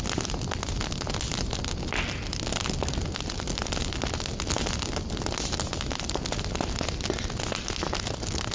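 Burning logs in a fireplace crackling: irregular sharp pops and snaps over a soft low rush, with one louder pop about one and a half seconds in.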